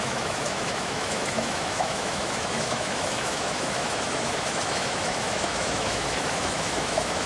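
A faint, steady, rain-like hiss with a few light ticks.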